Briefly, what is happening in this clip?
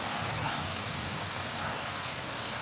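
Pond waterfall splashing steadily as water spills over stone ledges into a koi pond, with a low rumble underneath.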